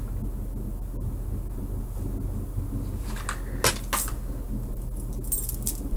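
Light clicks and rustles of small objects being handled, a few faint ones near the middle, over a steady low electrical hum.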